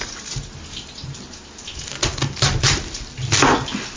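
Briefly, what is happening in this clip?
Kitchen knife cutting cabbage on a plastic cutting board: irregular sharp knocks of the blade meeting the board.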